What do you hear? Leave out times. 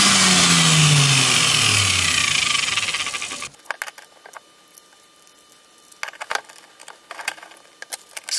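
Hitachi angle grinder's electric motor running.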